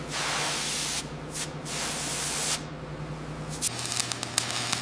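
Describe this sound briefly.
Metal restoration work.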